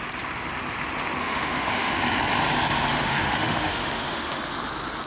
Sound effects > Vehicles
car rain 04
A recording of a car passing by on Insinöörinkatu 30 in the Hervanta area of Tampere. It was collected on November 7th in the afternoon using iPhone 11. There was light rain and the ground was slightly wet. The sound includes the car engine and the noise from the tires on the wet road.
car, engine, rain, vehicle